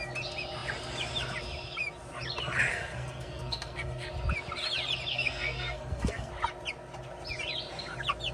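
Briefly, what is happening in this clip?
Chickens clucking and chirping softly, with many short high calls scattered throughout, over a steady low hum.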